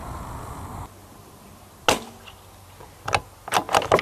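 A CZ 457 .22 rimfire rifle fires a single subsonic .22 LR round, a sharp report about two seconds in. About a second later come four quick metallic clicks of the bolt being worked.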